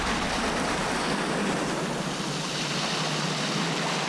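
Sea waves washing onto the beach in a steady hiss that swells a little near the end.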